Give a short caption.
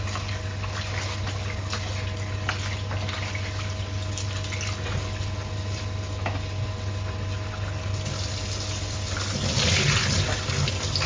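Kitchen tap running into a sink.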